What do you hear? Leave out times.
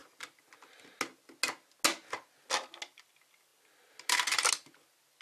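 Hard plastic Zyuoh Cube toy pieces being fitted and snapped together into a combined robot: a series of separate sharp clicks.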